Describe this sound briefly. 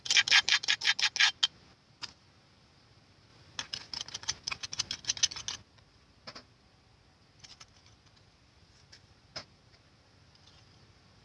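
Kitchen handling sounds in a plastic basin.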